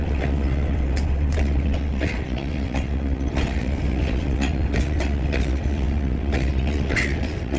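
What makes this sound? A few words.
freight train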